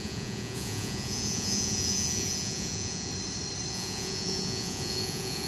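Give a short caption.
Original 20-car KTX high-speed train rolling along the station platform, a steady rumble of wheels on the rails.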